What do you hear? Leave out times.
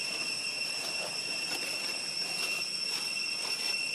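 Steady high-pitched insect drone, like a cicada chorus, holding one unbroken whine with several overtones.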